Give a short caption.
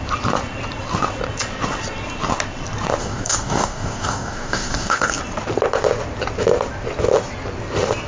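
Crunching and chewing of broken baked-clay (terracotta) pot pieces, picked up close by a clip-on mic.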